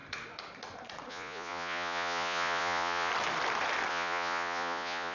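Studio audience applauding: scattered claps swell into full applause about one and a half seconds in and begin to ease near the end.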